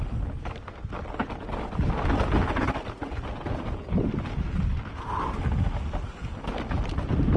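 Mountain bike riding down a rough trail, recorded on an action camera: a dense low rumble and buffeting with many knocks and rattles as the tyres and frame go over rocks and roots. It cuts off suddenly near the end.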